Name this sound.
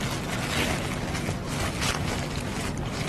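plastic wrap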